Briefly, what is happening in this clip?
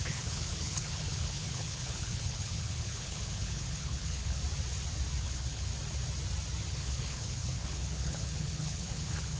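Outdoor background ambience.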